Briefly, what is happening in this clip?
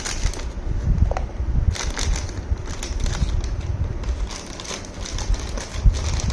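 Almonds, cashews and pumpkin seeds dropped into a glass jar of rolled oats, clattering against the glass in a dozen or so short bursts. A steady low fan hum runs underneath.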